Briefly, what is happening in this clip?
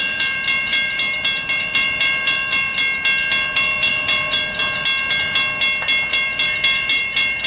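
Railroad grade-crossing warning bells ringing in a steady, rapid pulse while an approaching Metrolink commuter train sounds its multi-tone horn: a short blast.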